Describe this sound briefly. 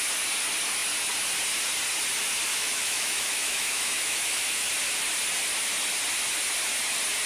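Rushing whitewater of fast river rapids.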